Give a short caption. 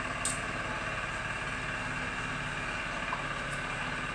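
Steady mechanical hum throughout, with a few sharp clicks and knocks of kitchen knives cutting fruit against a board and dishes.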